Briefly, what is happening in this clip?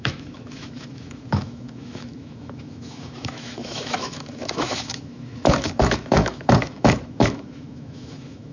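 Cardboard box and panel being handled and bumped close to the microphone: a couple of single knocks.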